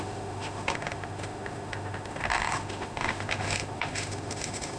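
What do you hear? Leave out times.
Irregular small clicks, cracks and scrapes of plastic as a thin blade pries and pulls the glued front bezel off a 3.5-inch TFT car reversing monitor, the glue letting go bit by bit. A faint steady hum runs underneath.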